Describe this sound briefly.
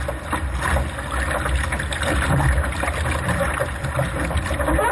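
Laser sailing dinghy moving through choppy water: water rushing and slapping against the hull, with steady wind buffeting the microphone. Irregular sharper slaps as the bow hits the waves.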